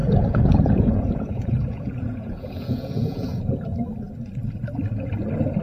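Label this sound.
water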